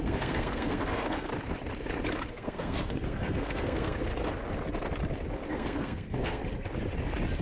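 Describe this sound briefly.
Orbea Wild full-suspension mountain bike rolling fast down a loose, rocky trail: a constant rumble of tyres over stones with many small knocks and rattles, mixed with wind noise on the microphone.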